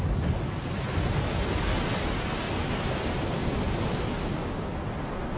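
Rough storm-driven sea: waves surging and breaking in the wind, with a deep rumble and a hiss that swells to its peak about one and a half to two and a half seconds in.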